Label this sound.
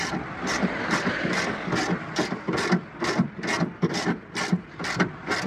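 dog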